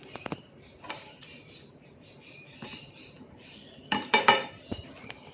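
Chopsticks and ceramic dishes clinking: a few scattered light clicks, then a louder cluster of clinks about four seconds in. Birds chirp faintly in the background.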